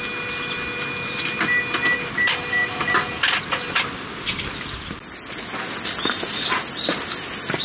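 A few sharp clicks and taps. Then, about halfway through, a steady high-pitched insect drone starts abruptly, with a run of short, falling chirps over it.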